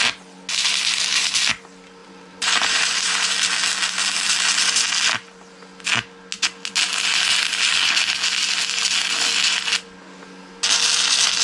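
Electric arc welding on a steel plate: five runs of crackling, sputtering hiss lasting from under a second to about four seconds each, with short pauses between them as the plate is tacked and welded on.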